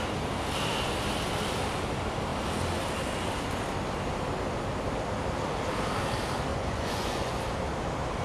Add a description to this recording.
Traffic sound, The train runs through, Next to the tracks, Zoom H2n MS+XY